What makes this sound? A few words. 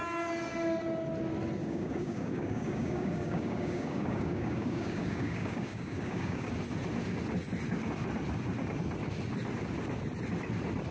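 freight train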